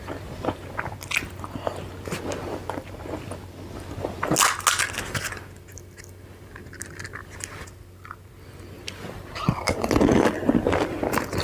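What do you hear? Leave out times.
Close-miked eating of steamed momos with chutney: a dense run of small wet bites and chewing sounds.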